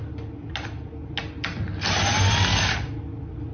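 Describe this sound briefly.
DeWalt cordless drill/driver spinning out the screws that hold a chainsaw's recoil starter housing, in four short runs with the motor pitch rising as it speeds up. Sharp clicks and knocks follow as the plastic housing is handled and lifted off.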